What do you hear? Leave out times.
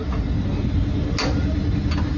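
Workshop sounds at a car's front suspension: a steady low mechanical hum with a few sharp clicks of hand tools.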